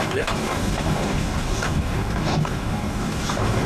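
Steady low rumble of wind and boat noise out on the water, with a few sharp clicks and taps as fishing lures and tackle are handled at the tackle tray.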